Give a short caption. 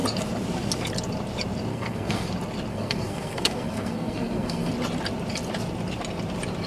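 Chewing and wet mouth sounds of people eating burritos, with scattered small smacks and clicks.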